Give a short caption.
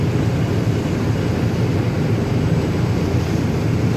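Steady low rumble of a ship underway, heard on board, with no breaks or sudden sounds.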